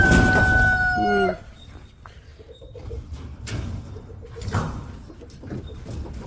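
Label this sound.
chicken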